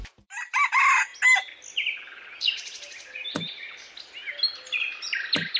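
Chickens calling: crowing calls in the first second or so, then a string of shorter clucks and chirps, with two sharp clicks about three and a half and five and a half seconds in.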